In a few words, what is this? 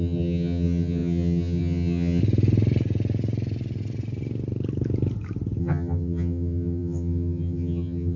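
engine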